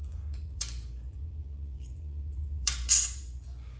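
A metal clay blade scraping against a hard work surface as it is slid under a sheet of polymer clay: a short scrape just under a second in, and a louder, longer one about three seconds in, over a steady low hum.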